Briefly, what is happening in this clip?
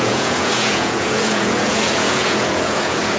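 A field of IMCA Hobby Stock race cars running at racing speed past the fence on a dirt oval, several engines at once with a dense rush of noise.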